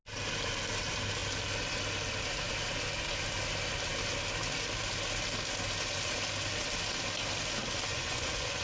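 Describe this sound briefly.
Onions and tomato paste sizzling in oil in a stainless steel pot while a wooden spoon stirs them, scraping and knocking against the pan; the paste is being fried into the base of a sauce.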